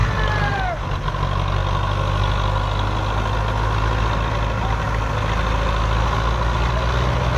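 Belarus 510 tractor's diesel engine running steadily as it pulls a heavily loaded sugarcane trailer.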